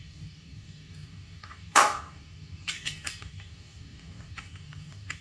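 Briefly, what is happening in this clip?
Small plastic clicks and taps from makeup items being handled.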